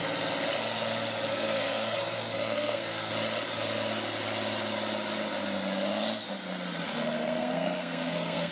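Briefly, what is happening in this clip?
John Deere 4020 diesel tractor engine running hard under full load as it drags a pulling sled.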